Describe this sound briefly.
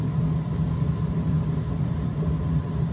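Gas-fired steam boiler running with its burner on, a steady low hum as steam pressure builds.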